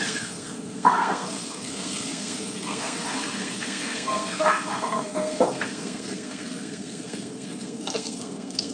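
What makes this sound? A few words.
wok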